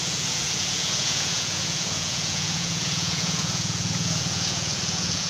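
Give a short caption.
Steady outdoor street ambience on a wet day.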